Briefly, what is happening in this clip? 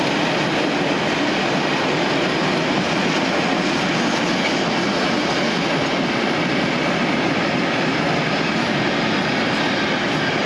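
Freight train of tank wagons and open wagons, hauled by a ČD Cargo class 363 electric locomotive, rolling past at steady speed: a continuous rumble and clatter of wheels on rail.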